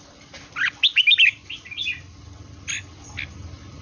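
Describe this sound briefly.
Red-whiskered bulbul singing.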